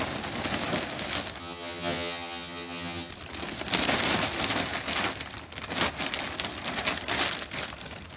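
Potting mix pouring from a plastic bag into a black plastic tub: a steady rustling hiss of soil falling, with the bag crinkling as it is tipped and shaken. It dies away near the end.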